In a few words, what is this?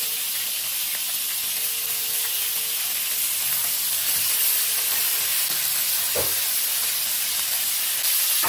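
frying meat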